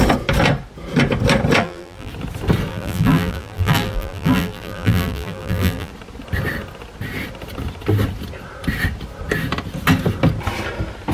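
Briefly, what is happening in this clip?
Knocks, clicks and scrapes of a black plastic sink P-trap as its slip nuts are unscrewed by hand and the trap is worked loose.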